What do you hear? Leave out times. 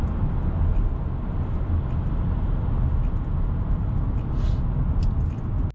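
Steady road and tyre noise inside a car cruising at highway speed, a low rumble.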